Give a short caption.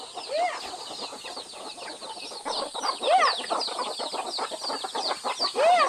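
A flock of chickens clucking continuously, many short overlapping calls.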